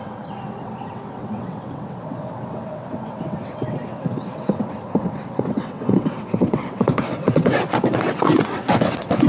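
Hoofbeats of a black-and-white pinto horse galloping over a dry dirt paddock. They are faint at first and grow louder over the second half as the horse comes close, with rapid, uneven thuds.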